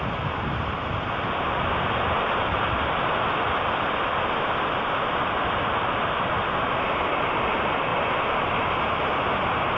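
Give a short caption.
Steady outdoor rushing noise, shifting in level and tone as the scenes change.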